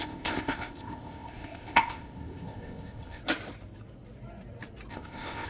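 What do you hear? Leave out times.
Scattered knocks and clatter of hand work on a plastic water pipe, irregular.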